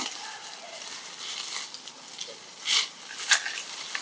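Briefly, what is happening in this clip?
Young long-tailed macaques giving a few short calls.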